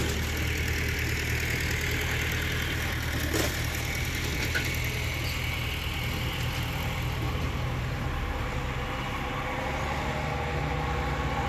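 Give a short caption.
John Deere farm tractor engine running under load as it pulls a sled down the pull track.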